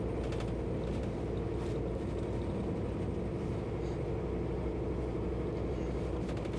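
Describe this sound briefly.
Renault HGV's diesel engine running steadily, heard from inside the cab, with scattered short knocks and rattles.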